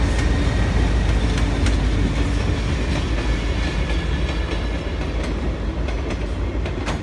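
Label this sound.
train horn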